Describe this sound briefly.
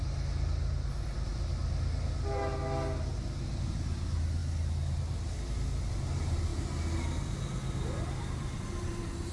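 Diesel freight train approaching and passing with a steady low rumble.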